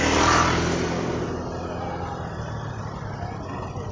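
A motor vehicle's engine running close by, swelling loudest about half a second in as it revs or passes, then settling to a steady low hum.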